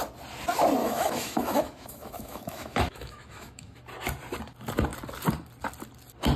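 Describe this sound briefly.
Hands unpacking and assembling a Creality CR-Scan Ferret Pro 3D scanner: a zipper on its carry case is pulled open, with rustling and scraping of the packed parts.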